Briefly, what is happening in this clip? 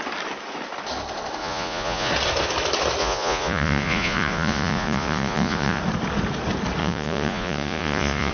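Lego 12V toy trains running on plastic track with metal conductor rails: a continuous rattle of small wheels clicking over the track.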